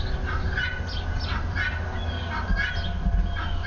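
Domestic fowl calling over and over in short calls, about two or three a second, over a steady low rumble.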